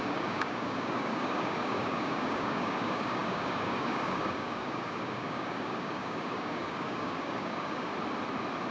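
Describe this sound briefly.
Steady rushing noise of the Iguazu Falls waterfall, a dense wall of falling water and spray with no let-up.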